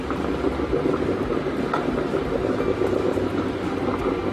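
Water poured from a metal cup into a pot of soup on the stove, a steady liquid noise with a single clink about one and a half seconds in.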